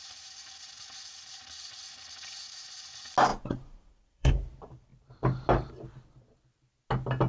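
A handheld gas torch flame hissing faintly and steadily for about three seconds. Then several separate knocks and clunks as the aluminium chainsaw crankcase half is turned over and set down on wooden blocks.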